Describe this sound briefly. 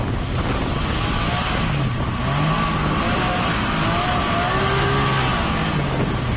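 Side-by-side UTV's engine running under throttle on a dirt trail, its pitch rising and falling as the driver gets on and off the gas, over loud rushing wind and road noise. A steady high whine sits on top for long stretches.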